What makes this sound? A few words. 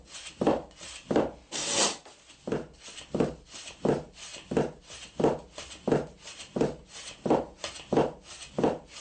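kitchen knife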